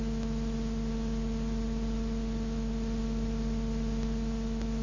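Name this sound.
electrical hum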